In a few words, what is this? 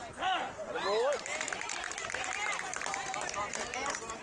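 crowd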